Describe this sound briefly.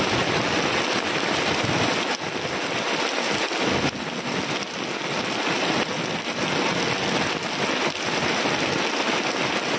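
Heavy rain falling steadily and without a break, with water streaming off the edge of a thatched shelter roof.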